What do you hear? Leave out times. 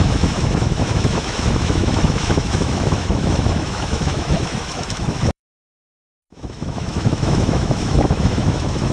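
Wind buffeting the microphone and water rushing along the hull of a small trimaran sailing at about nine knots.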